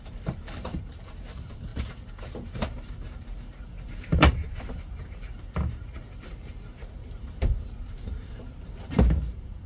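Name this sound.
parts handling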